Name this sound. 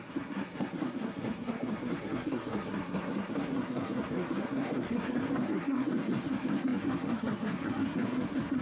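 steam train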